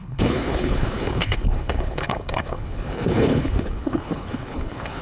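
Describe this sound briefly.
Hands sorting through a plastic tackle tray of jig heads and soft-plastic lures: several sharp clicks and clatters, with rustling handling noise over a steady hiss.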